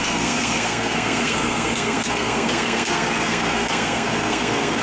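Bucket milking machine running: a steady hum and hiss from its vacuum pump and hoses, with a few faint clicks.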